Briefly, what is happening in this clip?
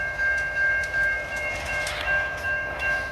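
BNSF diesel-electric locomotive moving slowly, its engine giving a steady low rumble under several steady high tones that hold throughout.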